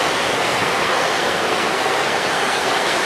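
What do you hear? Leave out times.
Windstorm winds of 50 to 60 mph rushing through bare trees, a steady surf-like noise with no let-up.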